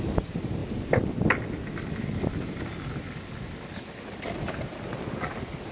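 Wind buffeting the microphone, with a few sharp clacks of a skateboard being handled and dropped onto concrete, the loudest pair about a second in.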